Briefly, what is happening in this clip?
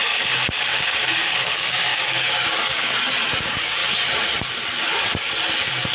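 Chopped tomatoes, onion and masala frying in oil in a kadhai, a steady sizzle, with a metal spatula clinking and scraping against the pan a few times as it stirs.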